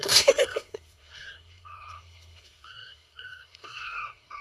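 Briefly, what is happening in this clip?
Young chihuahua puppy whimpering.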